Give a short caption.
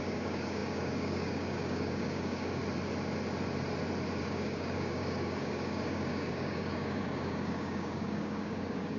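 Atlas Copco XRHS 366 portable diesel air compressor running steadily at close range, supplying compressed air to blow out a water well. The machine noise is loud and even.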